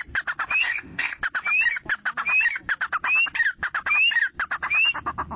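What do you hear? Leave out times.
Grey francolin (teetar) calling.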